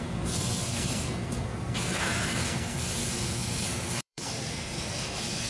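Doosan DB130CX CNC horizontal boring mill running: a steady low machine hum under a hiss that swells and fades in the first couple of seconds. The sound drops out for a split second about four seconds in.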